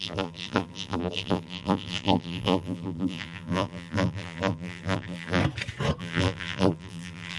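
Scissors cutting through stiff brown pattern paper along a curved line: a run of repeated snips with the paper rustling.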